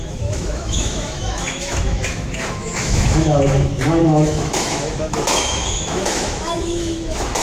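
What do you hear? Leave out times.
Squash rallies in a reverberant court: the ball struck sharply by rackets and thudding off the walls and glass, again and again, with athletic shoes squeaking on the wooden floor.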